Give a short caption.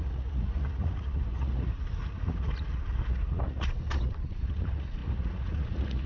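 Wind buffeting the microphone of a camera riding on a moving bicycle, a steady low rumble over the hum of tyres on asphalt.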